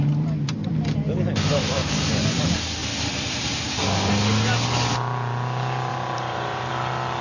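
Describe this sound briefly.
Off-road 4WD truck engines revving again and again, the pitch climbing and dropping with each burst of throttle as they work through mud, in short clips cut together.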